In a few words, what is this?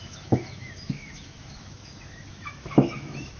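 rolling pin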